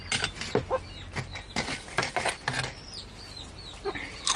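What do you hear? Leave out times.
Stainless-steel tumblers and plates clinking and tapping as cold rice-water kanji is scooped from a clay pot and sipped.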